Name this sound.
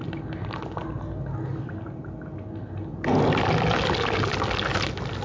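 sand pouring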